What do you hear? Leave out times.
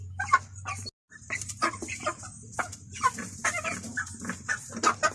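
A flock of white broiler chickens clucking, many short calls overlapping.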